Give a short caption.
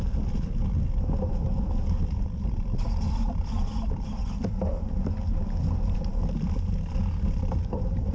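Steady low rumble and wind buffeting on an action camera's microphone as it rides on a cyclocross bike over grass and dirt, with scattered clicks and rattles from the bike.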